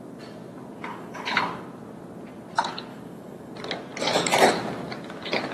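Mini pretzels being picked out of a glass bowl and set down on a metal baking pan: scattered light clicks and crunchy rattles, with a longer run of rattling about four seconds in.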